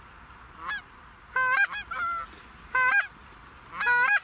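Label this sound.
goose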